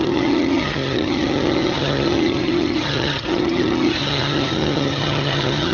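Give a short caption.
KTM 350 EXC-F dirt bike's single-cylinder four-stroke engine under way.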